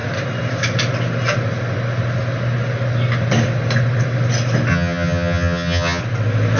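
Grooming scissors snipping the fur on a dog's head, a scatter of short irregular clicks over a steady low hum.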